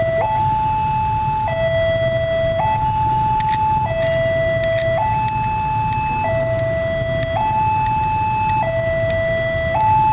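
Railway level-crossing warning alarm sounding a steady two-tone hi-lo signal, each tone held a little over a second, warning that a train is approaching. A low rumble of traffic runs underneath.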